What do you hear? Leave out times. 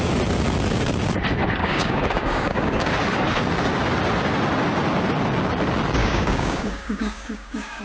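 RS-28 Sarmat intercontinental ballistic missile launching from its silo.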